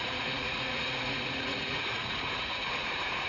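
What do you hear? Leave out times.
Open-class 500cc micro sprint car's engine running hard, heard on board.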